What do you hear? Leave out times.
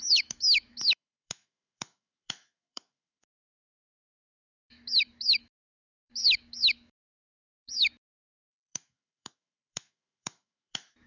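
Baby chick peeping: bursts of short, high peeps, each falling in pitch, several to a burst, with silent gaps between bursts. Sharp clicks are scattered among them.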